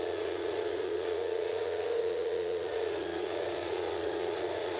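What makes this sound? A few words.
racing car engine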